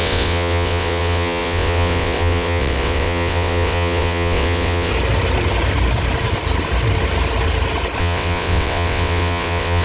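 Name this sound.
idling vehicles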